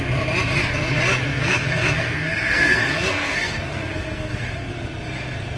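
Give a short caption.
Polaris Switchback Assault 144 two-stroke snowmobile running along a trail through a Bikeman Velocity trail-can exhaust. The throttle rises and falls.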